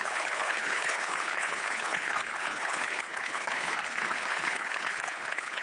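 A large arena crowd applauding steadily, a dense patter of handclaps, as a snooker player is introduced to the table.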